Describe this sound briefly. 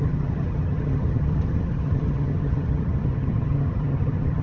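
Steady low rumble of a car's engine and tyres, heard from inside the cabin while driving, with a few brief clicks.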